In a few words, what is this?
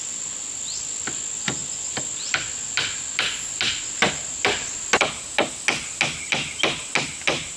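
hammer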